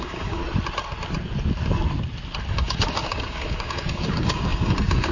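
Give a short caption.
Mountain bike riding over a rough trail: tyre rumble, rattling and clicking from the bike, and wind on the microphone.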